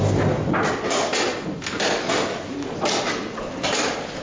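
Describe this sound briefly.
Wooden chess pieces set down, slid and knocked on the board, and the chess clock struck after each move, in a fast, irregular run of clicks and knocks during blitz play.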